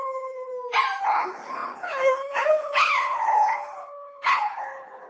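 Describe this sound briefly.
A small puppy howling: three long howls, each sliding down in pitch.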